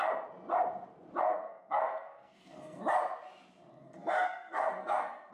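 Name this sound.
dog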